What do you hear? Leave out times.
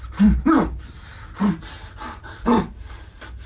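A man's short grunts, gasps and hard breaths of effort, a boxer's exertion sounds performed dry at the microphone for ADR.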